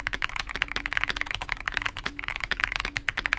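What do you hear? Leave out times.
Rakk Sinag98 mechanical keyboard in a polycarbonate case with Akko ASA Clear keycaps being typed on.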